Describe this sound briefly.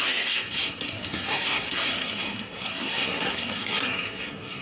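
Clear plastic wrapping film crinkling and rustling as it is pulled and bunched off a cardboard box by hand.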